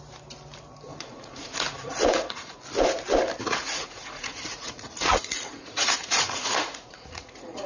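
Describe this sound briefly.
A cardboard battery carton being cut open with a blade and torn away by hand: scattered scrapes, crinkles and rips of cardboard and packing tape.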